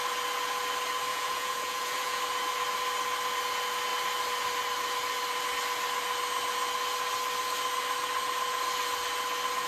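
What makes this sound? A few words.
belt sander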